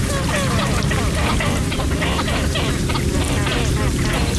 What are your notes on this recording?
Au bord du lac d'Annecy, les grèbes dans la roselière des Avollions, bruits de bateaux.